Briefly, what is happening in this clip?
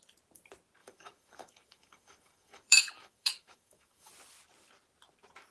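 Soft chewing and wet mouth clicks from eating banpeiyu (giant pomelo) flesh.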